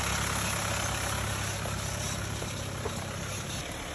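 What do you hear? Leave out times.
Mahindra Thar's engine running at low revs as the SUV crawls past close by over the rocky track.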